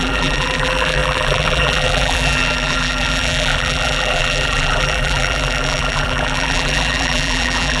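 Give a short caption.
Goblin Kraken electric RC helicopter's motor and rotor whine, holding a steady pitch for much of the time.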